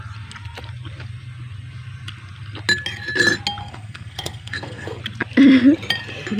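Metal spoons clinking and scraping against ceramic soup bowls, with small ringing clinks a little after the middle. A short, loud pitched vocal sound comes about five seconds in.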